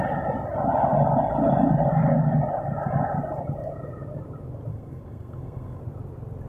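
Road traffic noise heard from a moving motor scooter: engines and rushing air, loud for about four seconds and then quieter.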